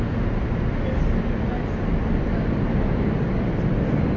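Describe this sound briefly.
R160 subway train standing in the station with its doors open, giving a steady low electrical hum over rumbling station noise.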